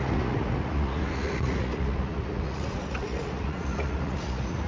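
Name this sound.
traffic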